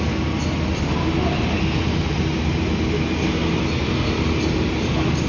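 Steady low drone of motor vehicle engines running.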